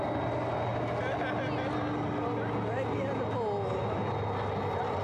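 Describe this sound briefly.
Dirt-track ambience: a steady wash of race-car engine noise with a low hum and crowd babble.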